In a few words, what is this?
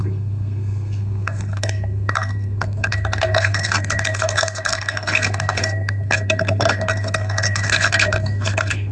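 scraping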